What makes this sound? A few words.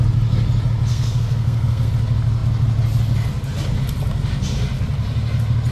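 truck engine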